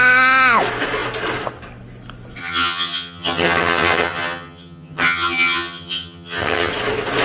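A toddler's drawn-out vocal sound, held on one pitch for about a second and dropping at the end, followed by breathy mouth and handling noises.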